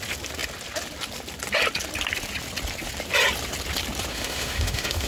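A herd of Sojat goats on the move, with a low rumble underneath and two short, loud animal calls about one and a half and three seconds in.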